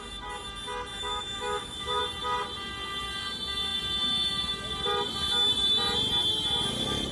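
Car horns honking loudly over and over in a rhythmic pattern, over street traffic.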